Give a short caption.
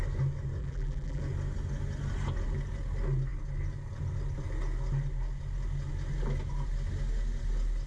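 A four-wheel-drive vehicle's engine labouring at low speed on a rough off-road track. Its low note holds steady.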